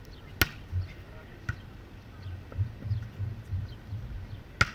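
A volleyball struck sharply by hand three times: a loud hit about half a second in, a fainter one a second later, and another loud one near the end.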